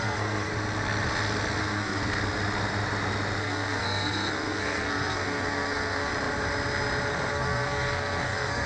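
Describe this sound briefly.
Electric 450-size RC helicopter in flight.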